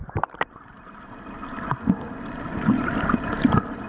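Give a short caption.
Rough waves surging in shallow water, heard underwater and muffled, with irregular thumps and gurgles as the water sloshes around the camera.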